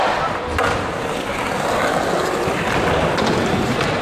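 Skateboard wheels rolling on a hard skatepark surface with a steady hiss, broken by sharp clacks of the board hitting the ground: a loud one at the start, another just under a second in, and a few lighter ones later.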